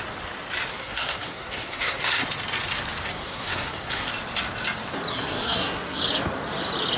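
Bicycle freewheel clicking as a cyclist rides close past. About five seconds in the sound changes to a string of short, high sounds repeating about twice a second.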